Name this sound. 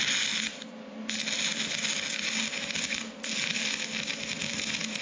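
welding arc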